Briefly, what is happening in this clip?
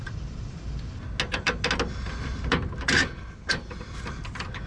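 Bolts being tightened on an RV slide-out's replacement gear pack.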